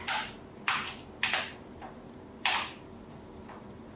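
Pliers clicking against the brass parts of a bullet-shaped lighter's top mechanism as they grip and pry it: four sharp metallic clicks, the last coming after a longer gap.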